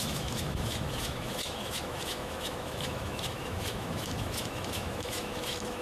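Gloved hands handling a small steel rod end (heim joint) and its spacers, pulling them apart: a run of light, irregular metal clicks over rubbing of the gloves.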